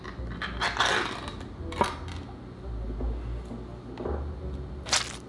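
A metal easy-open can of Chef Boyardee pasta being peeled open by its lid, with a rasping tear about a second in and a sharp click soon after. A few scattered clicks and knocks follow as the open can is handled and tipped over a plastic bowl.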